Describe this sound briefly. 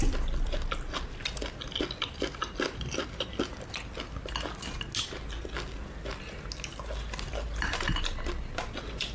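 Close-miked eating of fufu with okro soup and crab: continual chewing and crunching of crab shell, with a few much louder sharp cracks.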